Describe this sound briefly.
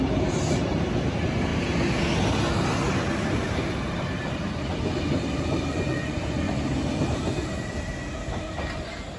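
Sydney Trains K-set double-deck electric train pulling out, its carriages rolling past with steady rumble and wheel clatter on the rails.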